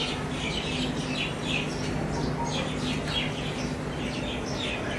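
Small birds chirping: a quick, continuous string of short falling chirps, several a second, over a faint steady hum.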